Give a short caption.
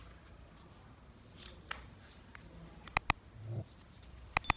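Origami paper being folded and creased by hand: soft rustling and crinkling with scattered crisp creasing clicks.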